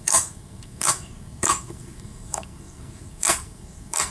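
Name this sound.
slime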